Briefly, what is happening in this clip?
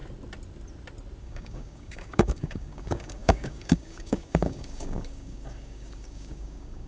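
Inside a moving car.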